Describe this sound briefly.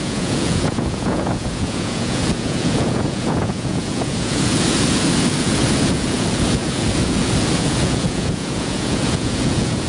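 River in flood rushing through and pouring over a barrage weir, a loud, steady roar of water, with wind buffeting the phone's microphone.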